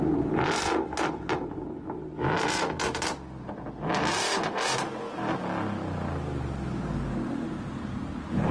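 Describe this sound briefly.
Ford F-150 with a Borla aftermarket exhaust kit, idling and revved in several short blips of the throttle. Each rev rises quickly and falls back to idle.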